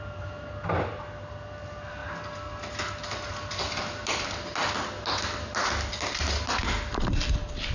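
Handling noise around a crashed FPV drone: a single knock about half a second in, then a growing run of taps and knocks as a hand reaches the drone and picks it up. The loudest thump comes near the end.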